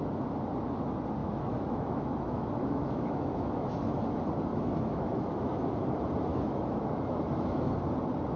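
Steady low rumble of background noise with no bird calls.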